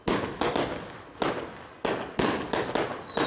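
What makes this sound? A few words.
fireworks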